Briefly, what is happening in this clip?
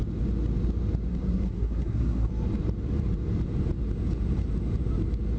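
Steady cabin noise of a Boeing 737-400 on approach for landing, heard from a window seat beside its CFM56-3 turbofan engine.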